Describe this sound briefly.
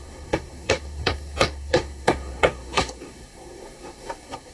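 Sharp wooden clicks from fingers pressing and tapping on a cello back at a freshly glued open crack, as glue is worked into the joint.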